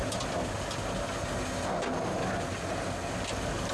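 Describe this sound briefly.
1948 Ford truck's engine running as the truck moves slowly, heard from inside the cab.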